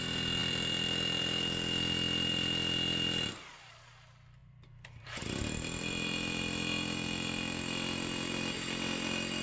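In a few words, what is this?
demolition hammer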